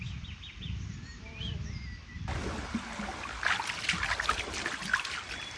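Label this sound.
water splashing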